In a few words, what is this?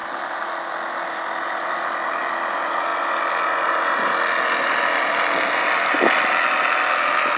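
rc boat motor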